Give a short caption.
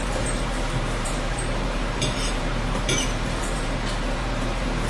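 A metal fork clinking and scraping on a dinner plate in a few short, sharp strokes, over a steady low hum.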